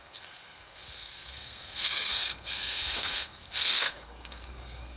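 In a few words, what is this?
cordless drill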